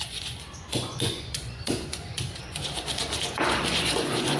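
Stone pestle knocking and grinding against a stone mortar (Indonesian cobek and ulekan) as raw shallots are crushed: several sharp knocks, the loudest about three and a half seconds in.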